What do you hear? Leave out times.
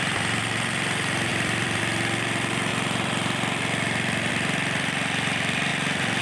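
Small engine of a concrete needle vibrator running steadily, with an even buzz, while its flexible shaft and poker are worked through freshly poured concrete.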